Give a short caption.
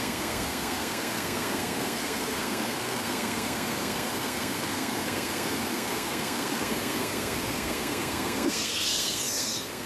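Water pouring over a stone weir into a river pool, a steady rushing.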